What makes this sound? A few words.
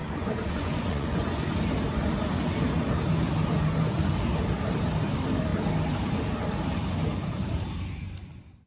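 train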